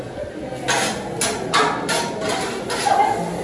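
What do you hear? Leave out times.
Metal spatulas clacking against a teppanyaki griddle.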